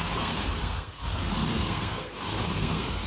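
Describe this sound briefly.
Small paint roller rolling white paint onto a wall.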